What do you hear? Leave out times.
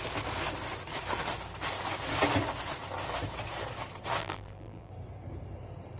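Aluminium foil crinkling and rustling as it is handled and crimped over a roasting pan, in several stretches with brief pauses.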